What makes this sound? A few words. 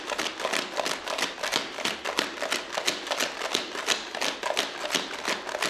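shaken bottle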